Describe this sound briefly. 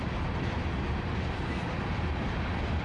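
Empty coal hopper cars of a freight train rolling past, a steady loud rumble of steel wheels on rail.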